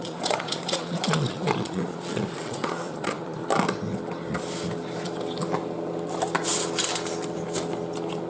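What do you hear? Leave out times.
An American Bully eating from a metal pan, with wet chewing and licking and the pan knocking and scraping many times, over a steady mechanical hum.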